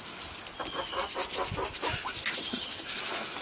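Toothbrush bristles scrubbing the wet, scaly leg and foot of a Black Copper Marans rooster, a fast run of short scratchy strokes.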